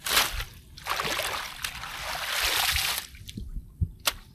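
Water splashing and sloshing for about three seconds, then a few sharp clicks near the end.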